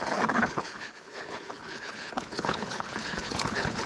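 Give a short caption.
Mountain bike running fast down a dirt and rock trail: tyres on dirt and rock with a constant clatter of chain and frame over the bumps.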